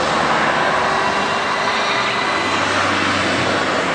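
Distant, steady rumble of a freight train going away, an EH500 electric locomotive hauling Chiki 6000 rail-carrying flatcars, with a faint low hum joining about two and a half seconds in.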